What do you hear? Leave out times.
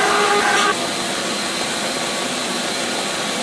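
CNC trim router milling purpleheart hardwood, its steady whine mixed with the steady noise of a dust-collection vacuum.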